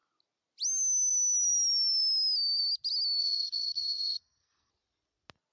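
Homemade hazel grouse call blown in one long, thin, high whistle that rises sharply and then slides slowly down, breaking into a few short stuttered notes at its end. It imitates the plain, unlovely whistle of a hazel grouse hen, to lure a bird. A single sharp click follows near the end.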